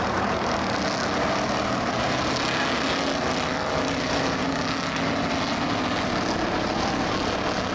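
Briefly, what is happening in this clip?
A pack of Ford Crown Victoria stock cars racing on a dirt oval, their V8 engines running loudly, with pitch rising and falling as the cars accelerate through the turns and pass.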